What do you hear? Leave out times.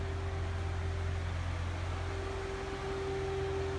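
2014 Corvette's 6.2-litre LT1 V8 running at a steady pace on the road, a low drone with a steady higher hum over it.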